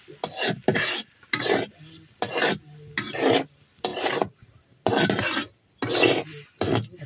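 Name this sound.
spatula in wok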